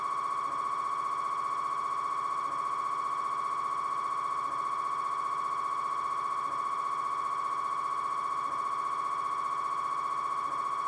Neuro science research is carried out to look into how neuro-plasticity may help people with Tinnitus or other hearing loss.
Gangwon-do, South Korea, 28 April 2015